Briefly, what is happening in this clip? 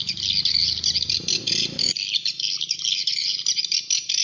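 Edible-nest swiftlet call recording playing as a lure to draw swiftlets to a swiftlet house: a continuous, dense twittering of rapid high chirps.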